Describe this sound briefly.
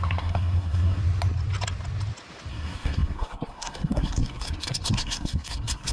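Hand tools working spark plugs into an engine's plug wells: a spark plug socket and extension knock and click in the wells.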